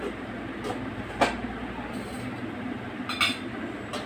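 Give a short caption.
Steady rumbling background noise with scattered sharp clicks and clinks.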